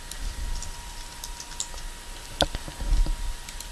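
Computer keyboard being typed on: a scattering of light keystrokes, with one louder click about two and a half seconds in.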